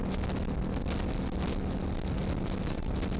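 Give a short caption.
Wind buffeting the microphone over a motorcycle running at steady highway speed.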